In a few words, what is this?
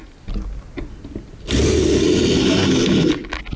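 cordless drill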